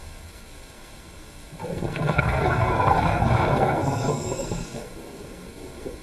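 Scuba diver exhaling through the regulator underwater: a gurgling rush of bubbles starting about one and a half seconds in and lasting about three seconds, over a steady underwater hiss.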